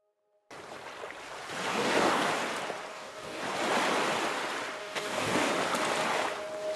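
Choppy lake waves washing onto a pebble shore in wind, the surge swelling and falling back about every two seconds. It starts abruptly about half a second in.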